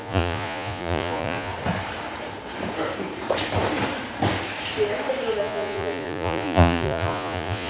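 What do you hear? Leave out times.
Judo sparring on mats in a large hall: irregular thuds and scuffs of feet and bodies on the mats, with indistinct voices talking in the background.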